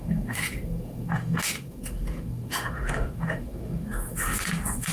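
Scattered small clicks and scrapes of a pry tool against the plastic case of a power bank as its glued top cover is worked loose, coming quicker near the end.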